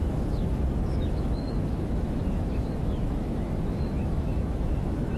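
Strong wind rumbling on the microphone in a low, gusty roar, with faint, scattered bird chirps and short whistles above it.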